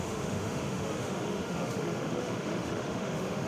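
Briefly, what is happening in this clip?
Cabin of a BKM 32100D trolleybus.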